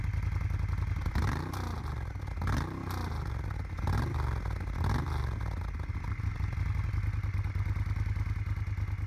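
Moto Guzzi Griso's transverse V-twin engine idling, the throttle blipped four times in the first half, each rev rising and falling quickly. After the blips it settles back to a steady idle.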